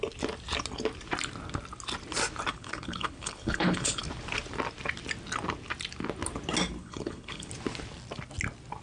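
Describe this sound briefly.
Close-miked chewing of steamed clam and shellfish meat, with frequent sharp clicks from metal tongs and shells being handled.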